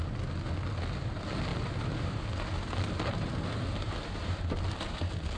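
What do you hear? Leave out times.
Heavy rain pelting a moving car's roof and windscreen, heard from inside the cabin over a steady low rumble of tyres on the wet road.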